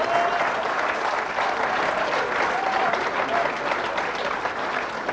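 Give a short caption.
Theatre audience applauding, with some laughter mixed in.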